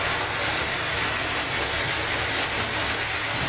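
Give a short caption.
Kominato Railway KiHa 200 diesel railcar running along the line: the steady drone of its DMH17C diesel engine and TC-2 transmission mixed with the rumble and clatter of the wheels on the rails.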